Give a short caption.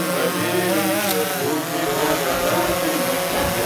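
Quadcopter drone hovering and manoeuvring overhead, its propellers giving a steady buzzing whine whose pitch wavers as the motors speed up and slow down.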